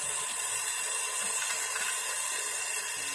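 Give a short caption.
Brazing torch flame hissing steadily while it heats a copper charging pipe joint on a refrigerator compressor.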